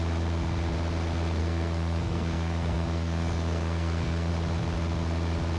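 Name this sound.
light aircraft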